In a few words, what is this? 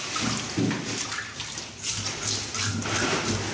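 fish scaler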